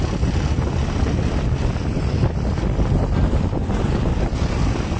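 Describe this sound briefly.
Honda TMX 125 motorcycle's single-cylinder four-stroke engine running under load while riding, mixed with wind buffeting the microphone and road noise.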